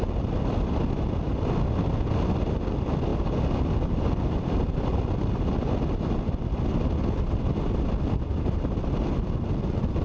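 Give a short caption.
Steady, loud wind buffeting on the microphone and the rush of a bass boat running at speed over choppy river water.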